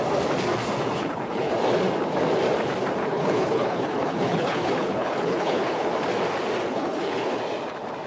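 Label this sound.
freight train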